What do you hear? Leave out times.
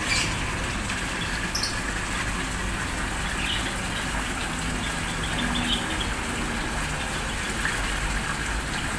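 Aviary ambience: a steady rush of water with a few faint, short bird chirps.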